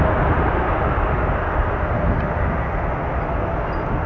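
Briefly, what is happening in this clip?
Jet airliner engines heard outdoors as a steady low rumble that slowly fades.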